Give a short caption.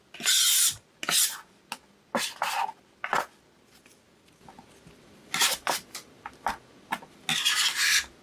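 A kitchen utensil working scone mixture in short, irregular scraping strokes, single ones and quick clusters with brief pauses between.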